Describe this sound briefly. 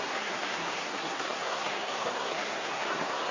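Stream water rushing over rocks.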